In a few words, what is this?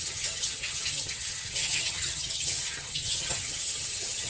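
water tap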